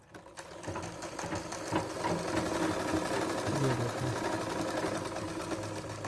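Umbrella sewing machine starting up about half a second in and then stitching steadily through a strip of cloth, with a fast, even clicking of the needle mechanism. It is running a test seam after the bobbin-case thread tension has been tightened.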